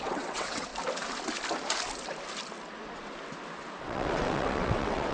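Footsteps splashing and sloshing through shallow river water over cobbles, a string of quick splashes for the first couple of seconds. About four seconds in, a steady rush of flowing river water takes over.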